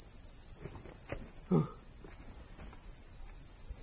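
Steady high-pitched insect drone from the forest, cicadas or crickets, unbroken throughout. A few faint knocks and a short low sound about two seconds in.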